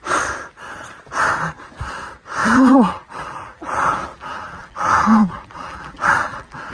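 A person breathing hard close to the microphone, quick breaths about one a second. Two of them are voiced as short gasps, about two and a half seconds in and again about four and a half seconds in.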